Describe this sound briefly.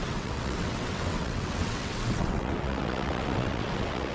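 Surf breaking and washing over a rocky shore, a steady rushing noise, with wind buffeting the microphone.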